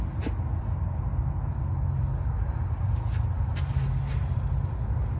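Hands folding a large cotton-and-nylon American flag, with a few faint rustles and taps of the cloth, over a steady low outdoor rumble.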